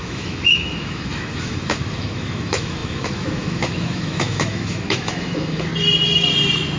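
A drill whistle gives two short, sharp blasts, about half a second in and again near the end, with a longer whistled tone just before the second. Between them come the scattered, sharp footfalls of cadets marching on paving.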